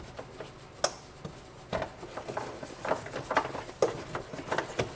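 Irregular sharp clicks and light rattles of plastic electrical connectors and harness clips being unplugged and worked free by hand.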